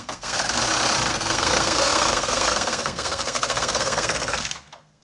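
Brother KH260 knitting machine carriage pushed across the needle bed, knitting the first row: a loud, rapid clatter of the carriage running over the needles for about four seconds, stopping suddenly near the end.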